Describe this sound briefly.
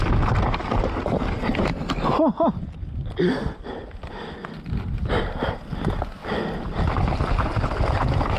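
Mountain bike riding down a dirt and rock singletrack: wind buffeting the camera microphone over the tyres rolling on dirt and stones and the bike rattling over bumps.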